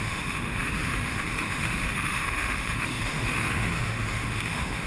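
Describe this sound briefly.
Wind buffeting the microphone over choppy water slapping against a kayak hull as it is paddled, a steady rushing noise.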